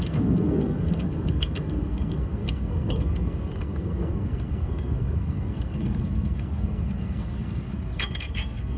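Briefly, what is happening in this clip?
Small metallic clicks and rattles from a steel motor mounting band and its bolts being handled and threaded on a blower motor by hand.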